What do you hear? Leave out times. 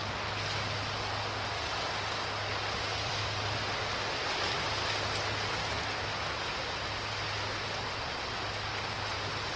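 Sea waves washing against a rocky shore: a steady wash of surf.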